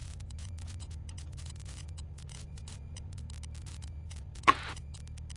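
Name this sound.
airplane engine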